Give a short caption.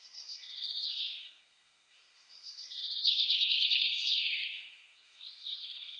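A songbird singing faintly.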